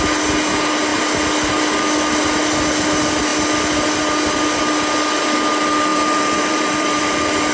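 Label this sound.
hair dryer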